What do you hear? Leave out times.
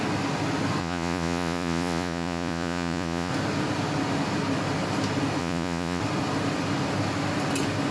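A steady low mechanical hum throughout.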